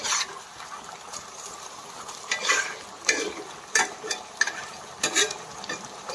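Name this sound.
stirring pan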